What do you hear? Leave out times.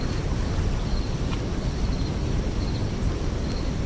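Woodland ambience: a steady low rumble of wind on the microphone under faint high chirps that repeat throughout.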